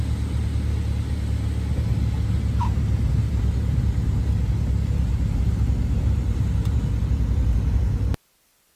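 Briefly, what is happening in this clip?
Mooney M20E's four-cylinder Lycoming engine and propeller droning steadily.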